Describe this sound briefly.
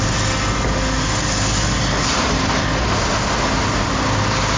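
CAT 335 Next Gen excavator's diesel engine running steadily under working load with hydraulic whine, during backfilling.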